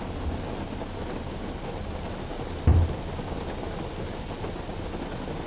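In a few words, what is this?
fireworks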